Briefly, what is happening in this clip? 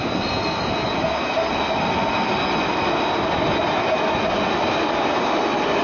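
Alstom Citadis 302 light-rail tram running on its rails.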